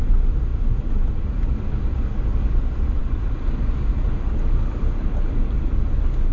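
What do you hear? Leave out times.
Car driving on an unpaved dirt road, heard from inside the cabin: a steady low rumble of engine and tyres.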